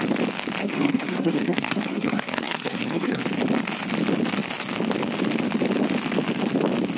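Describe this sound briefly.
Steady rain falling, a dense, even patter of drops that keeps up without a break.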